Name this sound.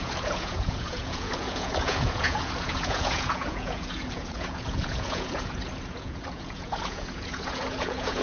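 waves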